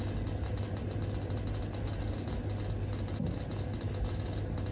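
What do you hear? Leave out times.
Red wine in a saucepan coming up to the boil, bubbling lightly over a steady background rush.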